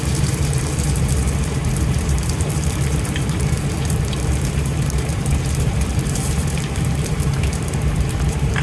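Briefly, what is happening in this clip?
Crab-stick and shiso spring roll shallow-frying in oil in a frying pan: a steady sizzle with scattered pops and crackles, over a constant low hum.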